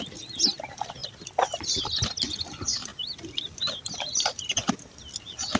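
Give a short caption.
A goat chewing close up: irregular crunches and clicks of its jaws and teeth.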